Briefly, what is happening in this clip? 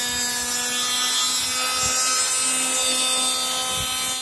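Electric hand planer running and shaving a pine board: a steady motor whine with the rasp of the cutter head on the wood.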